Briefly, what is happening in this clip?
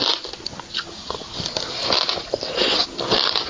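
Close-miked crunching and crackling of dry seeds as fingers rummage through them in a glass bowl, mixed with crunchy chewing. It is a dense, rapid run of sharp crackles.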